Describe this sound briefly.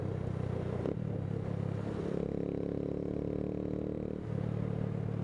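Motorcycle engine running under way, its note climbing as it accelerates and dropping back several times as the bike changes gear or eases off.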